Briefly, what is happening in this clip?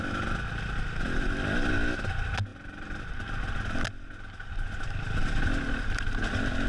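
Enduro motorcycle engine running under constantly changing throttle, heard close up from on the bike as it rides a bumpy dirt trail, with sharp knocks and clatter from the bike jolting over the ground.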